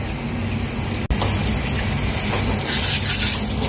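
Steel wool scrubbing the charred skin of a grilled pork leg under a running tap: a rasping rub over the hiss of water, with the strokes growing louder and more uneven in the second half. The sound briefly cuts out about a second in.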